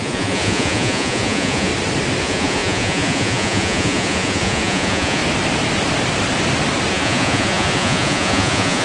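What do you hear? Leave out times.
Turbulent, muddy floodwater rushing over rock ledges in rapids and cascades: a steady, even rush of water.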